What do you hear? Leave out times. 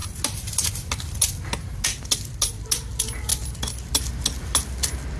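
Small hammer tapping and scraping at a cement stove body, chipping out the air opening at its base.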